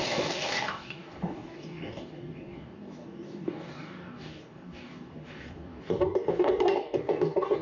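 Tap water running into the sink, stopping about half a second in. Then the scrape of a Rex Ambassador stainless-steel safety razor cutting lathered stubble, quiet strokes at first, then loud rapid strokes from about five and a half seconds in.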